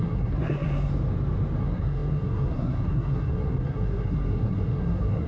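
Steady low background hum or drone, with a brief soft rustle about half a second in.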